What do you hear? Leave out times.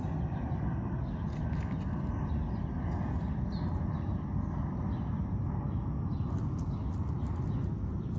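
Outdoor background: a steady low rumble.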